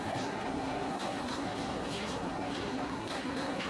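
Close-up eating sounds from a plate of fried stinky tofu: a string of small, irregular clicks, about a dozen, mostly in the second half, over steady background chatter.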